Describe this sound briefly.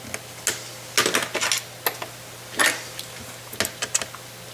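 Irregular small clicks, taps and rattles of a laptop being taken apart by hand: plastic chassis, circuit board, cables and a small screwdriver knocking and snapping as parts are worked loose, a few louder knocks among them. A faint steady low hum runs underneath.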